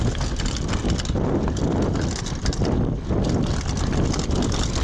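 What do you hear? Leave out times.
Downhill mountain bike rattling and crunching over a rocky trail at speed, with wind rushing over the microphone and many small knocks from the stones.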